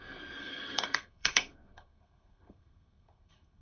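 A few sharp plastic clicks and taps, clustered about a second to one and a half seconds in, from an aftershave splash bottle being picked up and its cap opened, then only faint small ticks.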